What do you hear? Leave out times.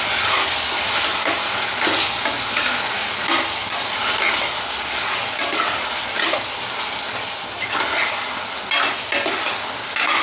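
Chopped tomatoes frying in oil in a metal pot, a steady sizzle, with a metal spoon stirring and scraping against the pot.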